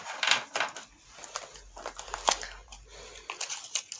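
Close handling noises while a candle is being lit: crinkling and rustling with a few sharp clicks scattered through.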